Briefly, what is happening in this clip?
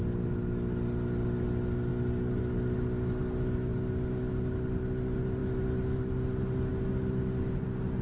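Sportbike engine running at a steady cruising pitch with low wind rumble on the microphone.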